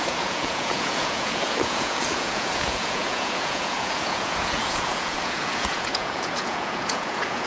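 Mountain stream rushing steadily, with a few faint clicks.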